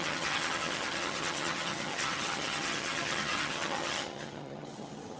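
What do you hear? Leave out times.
A sanding block with sandpaper is rubbed by hand over a Suzuki GS550's painted steel gas tank in quick back-and-forth strokes, feathering away the edge left by old pinstriping.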